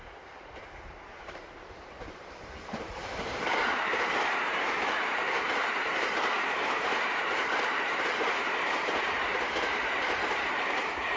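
Eleven-car 683 series electric limited express train approaching and then passing close by on a curve. About three and a half seconds in it grows loud: wheels clattering over rail joints, with a steady high tone over the clatter. The sound cuts off near the end.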